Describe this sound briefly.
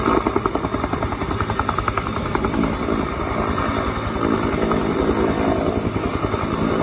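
Bell UH-1 Huey helicopter hovering low, its two-bladed main rotor beating in a steady, rapid throb.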